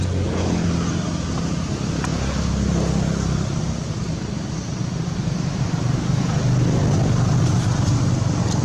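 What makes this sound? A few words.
background rumble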